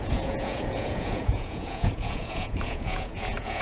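Motorboat engine running under way, with water rushing along the hull and wind on the microphone. A faint thin whine fades out about half a second in, and a couple of low thumps come near the middle.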